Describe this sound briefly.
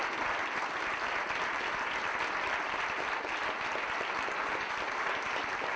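Audience applauding: dense, steady clapping from a large group.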